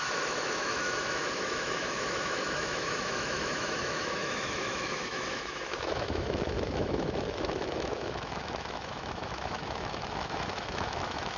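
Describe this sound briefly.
Small single-inlet centrifugal blower fan running, a steady whir and rush of air.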